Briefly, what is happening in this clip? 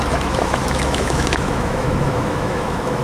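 Stream water running steadily, with a few small splashes and drips as a trout is released from wet hands into the shallows.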